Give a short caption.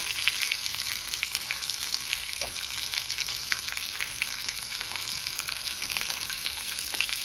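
Two steaks searing in butter in a nonstick frying pan, sizzling steadily with a fine crackle, with a few faint clicks along the way.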